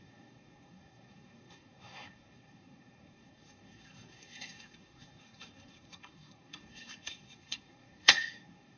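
Sterile latex gloves being pulled on by hand: faint rustling and light crinkling of the gloves and their wrapper, a few light clicks, and one sharp snap about eight seconds in, the loudest sound.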